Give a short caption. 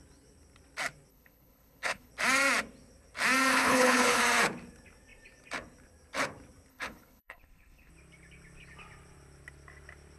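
Cordless drill-driver running in short bursts as it drives screws into sheet-metal roof fascia.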